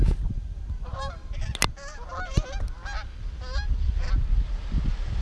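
A flock of geese honking over and over in flight, with wind rumbling on the microphone.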